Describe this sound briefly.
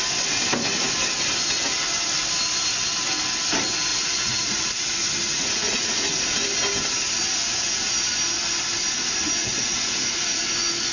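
Railcars rolling slowly past, with a steady rushing hiss of gravel ballast running out of a hopper car's gates onto the track.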